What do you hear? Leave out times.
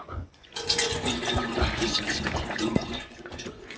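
Water poured from a metal ewer over hands into a metal basin, splashing in three separate pours, with a few sharp metal clinks in between.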